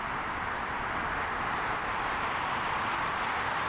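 Steady, loud rushing background noise with a low rumble underneath, holding even throughout with no distinct events.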